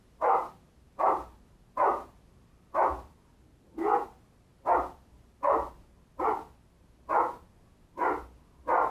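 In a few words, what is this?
dog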